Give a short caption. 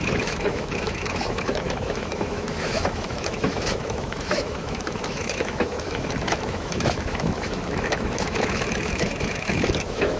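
Bicycle rolling along a dirt trail: a steady rush of knobby tyres over dirt and leaves, with frequent short clicks and rattles from the bike over bumps.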